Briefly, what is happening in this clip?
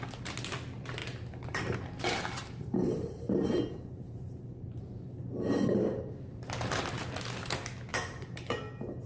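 A wooden spoon scraping and knocking against a stainless steel mixing bowl as thick whipped chocolate cream is scooped out, in irregular clinks and scrapes.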